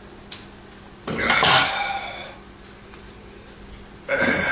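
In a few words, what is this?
breathing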